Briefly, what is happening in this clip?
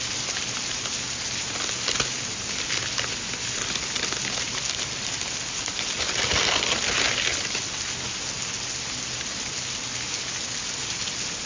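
Paper and plastic stationery packaging handled: soft rustling and small crackles over a steady rain-like hiss.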